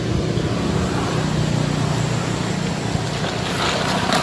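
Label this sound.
vehicle engine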